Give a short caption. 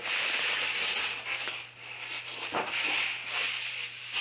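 Pine boards knocking and clattering against one another as they are gathered into a stack and lifted off a workbench.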